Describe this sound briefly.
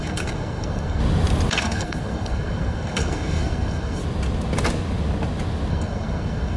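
Small items handled on a workbench: scattered light clicks and rattles.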